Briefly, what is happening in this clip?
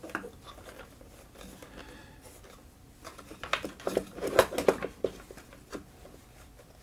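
Pedalboard parts being handled and fitted by hand: irregular clicks, taps and light clattering of hard pieces, cables and pedals.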